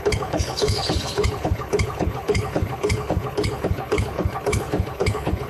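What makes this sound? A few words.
tractor engine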